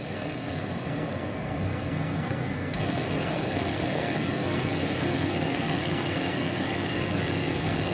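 Drive motor of a vintage GE 8-track player's tape mechanism spinning with a steady, noisy whir and a high whine, with a single click about two and a half seconds in. The noise comes from the gummed-up mechanism, which needs oil.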